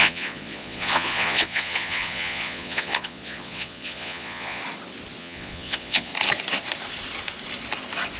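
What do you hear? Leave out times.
Baitcasting fishing tackle being handled: a series of sharp metallic clicks and light knocks from the reel and rods.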